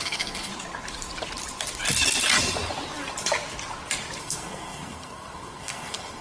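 A short splash of water about two seconds in, with a few sharp clicks and ticks around it, from a lure being cast and worked from a small boat.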